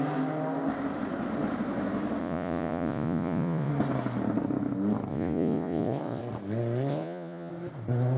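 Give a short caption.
Fiat 124 Abarth rally car's turbocharged four-cylinder engine approaching under power, its pitch climbing steadily.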